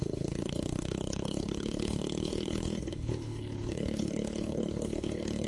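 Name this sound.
pit bike engine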